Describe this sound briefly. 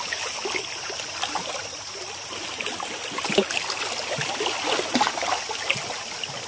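Small waves lapping and splashing against shoreline rocks, with scattered light clicks and knocks.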